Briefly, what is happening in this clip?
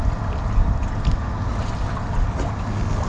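Wind rumbling on a GoPro action camera's microphone aboard a small boat at sea, a steady low buffeting with a faint hum underneath.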